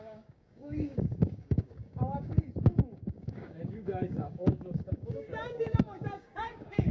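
Several people talking and shouting over one another in a heated argument, with sharp knocks and thumps mixed in.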